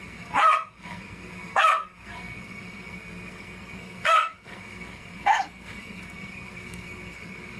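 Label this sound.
dog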